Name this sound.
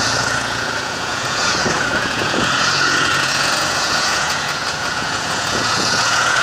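motorcycle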